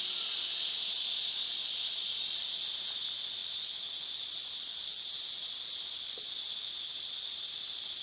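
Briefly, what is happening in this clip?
Dense, steady high-pitched insect chorus, loud throughout.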